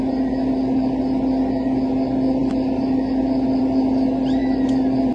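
Steady low machine hum, with a single sharp click a little before the middle and a brief high peeping call from a chick about four and a half seconds in.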